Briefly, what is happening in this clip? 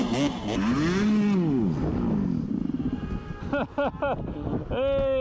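Dirt bike engines revving up and down repeatedly, loud throughout.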